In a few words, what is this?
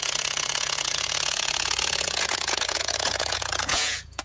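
car tyre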